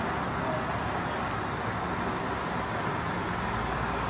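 Steady hum of road traffic, cars passing on a busy avenue.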